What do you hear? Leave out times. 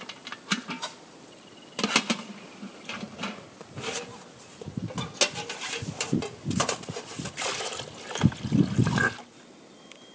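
Maple sap being poured from metal sap pails into a plastic bucket: rushing liquid mixed with irregular clanks and knocks of the metal pails and their lids as they are handled.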